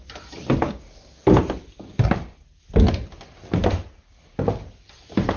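Footsteps on a wooden plank floor, a dull thunk with each step at a steady walking pace of a little more than one step a second.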